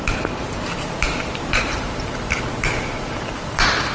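Small, sharp clicks and snaps, about eight at irregular intervals, the last two the loudest, as a small metal tool pries at the Apple logo in a first-generation iPhone's back cover.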